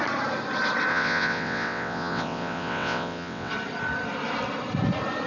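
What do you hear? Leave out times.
Turbine engine of a radio-controlled model jet whining faintly and far off in flight.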